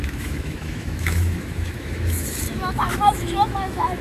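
Low, fluctuating rumble of wind buffeting the microphone outdoors, with a small child's brief high-pitched vocal sounds about three seconds in.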